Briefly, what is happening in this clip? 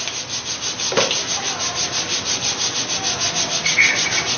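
Oil sizzling in a kadai on a gas stove, a steady frying hiss with a fast even ripple and a few light clicks of utensils.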